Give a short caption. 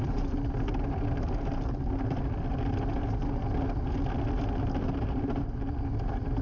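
Electric RC truck's motor and gears whining at a steady pitch, with tyre rumble on rough pavement, picked up close by a camera mounted on the truck.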